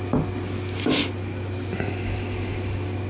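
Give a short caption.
Wooden pieces knocking against each other and against a wooden workbench as glued parts are set in place: scattered sharp knocks.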